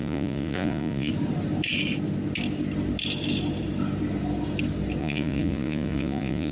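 Handling noise from a die-cast metal toy car turned in the fingers: a few sharp small clicks about two to three seconds in, then fainter ticks, over a low steady hum.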